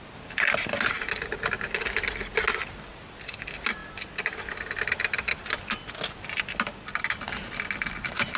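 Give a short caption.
Handling noise of the plastic casing of a New Adventures of He-Man Powersword toy.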